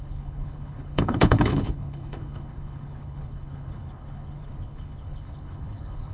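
A brief clatter of knocks and rattles on an aluminum fishing boat about a second in, over a steady low hum. A bird chirps repeatedly in the second half.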